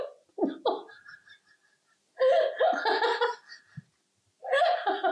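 A woman laughing in several short bursts, with silent pauses between them.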